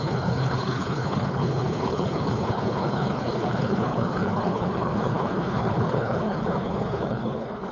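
Class 37 diesel locomotive running under power as the test train pulls away, a steady drone that fades near the end.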